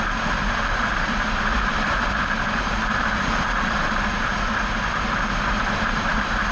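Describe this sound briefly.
Sport motorcycle riding at speed.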